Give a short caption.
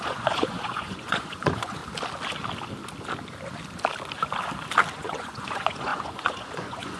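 Water splashing, dripping and lapping around a plastic kayak on a lake, with many small irregular splashes over a steady watery hiss.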